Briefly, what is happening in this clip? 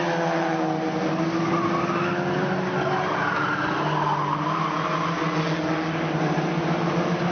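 A pack of banger-racing cars lapping an oval track, several engines running hard together and revving up and down as the cars go round, with tyre squeal at times.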